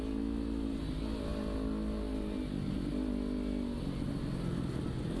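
Kawasaki Ninja 300's parallel-twin engine running under way, its pitch stepping down around the middle and dipping briefly near the end, with wind rushing over the microphone.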